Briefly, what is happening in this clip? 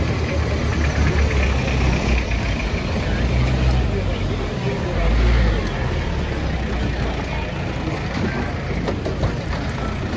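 Indistinct voices of a gathered crowd outdoors over a constant low rumble.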